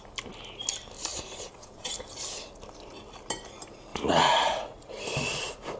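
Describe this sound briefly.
Metal forks and spoons clinking and scraping on plates as two people eat noodles, with chewing.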